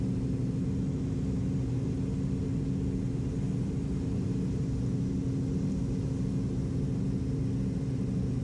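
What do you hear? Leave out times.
Steady cabin drone of a McDonnell Douglas MD-88 in flight: its rear-mounted Pratt & Whitney JT8D turbofans hum under a rush of air.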